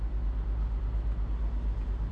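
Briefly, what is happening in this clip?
Heavy diesel machinery engine running steadily, a loud low rumble.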